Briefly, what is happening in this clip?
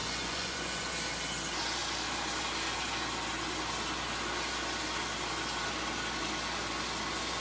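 Petrol engine of a Lucas portable swing-blade sawmill running steadily as the circular blade cuts a board from a log.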